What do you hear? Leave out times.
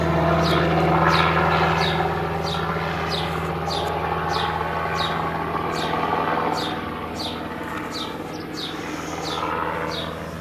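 Robinson helicopter flying low overhead, a steady drone of rotor and engine.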